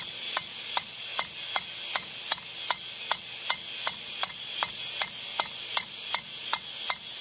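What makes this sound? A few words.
hammer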